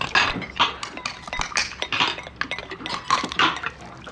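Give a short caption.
Knives and forks clinking and scraping on china plates as several people eat at a dinner table: many small, irregular clinks that come thicker in a few spells.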